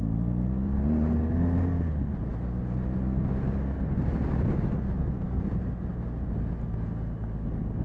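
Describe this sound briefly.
BMW motorcycle engine under way.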